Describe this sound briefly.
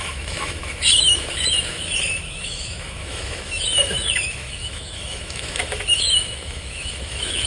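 Outdoor ambience.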